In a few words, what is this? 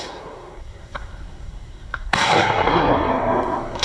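shotgun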